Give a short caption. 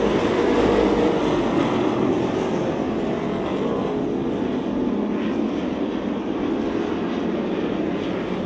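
Engines of a pack of street stock cars racing around the oval.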